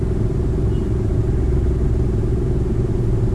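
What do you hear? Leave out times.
Rumble of jammed car traffic idling and creeping through a junction.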